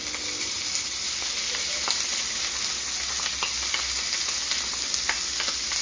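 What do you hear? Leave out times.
Tuna and onions frying in a non-stick pan with a steady sizzle, while a wooden spoon stirs and scrapes the mixture, giving scattered knocks against the pan.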